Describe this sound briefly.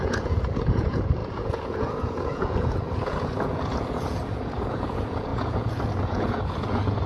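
Plastic toy bubble lawnmower pushed steadily over a concrete sidewalk, its plastic wheels and works giving a continuous rolling noise.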